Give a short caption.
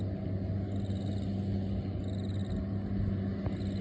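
Steady low hum of a tractor and New Holland ProBelt round baler working at a constant engine speed.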